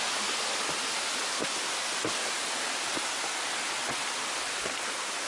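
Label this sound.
footsteps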